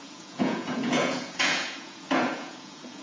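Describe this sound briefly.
Steady sizzle of chana dal vadas deep-frying in a kadai of oil. Over it come about six loud knocks from something out of view.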